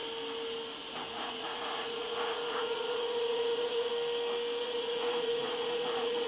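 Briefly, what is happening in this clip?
ETENWOLF Vortex S6 portable air compressor running in its high-volume inflate/deflate air mode.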